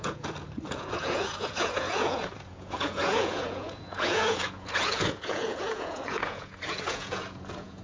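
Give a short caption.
Electric RC monster truck's motor whining up and down as it is throttled around a concrete skatepark bowl, with tyre noise and occasional sharp knocks from landings and hits.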